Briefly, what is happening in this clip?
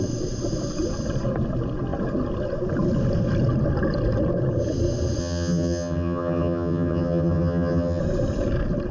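Underwater sound of a scuba diver breathing through a regulator.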